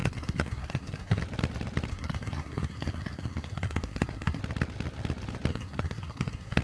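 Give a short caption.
Harley-Davidson Forty-Eight's air-cooled 1200 cc V-twin through Vance & Hines aftermarket exhausts, running at a steady engine speed. It makes a rapid, even train of deep exhaust pulses with no revving up or down.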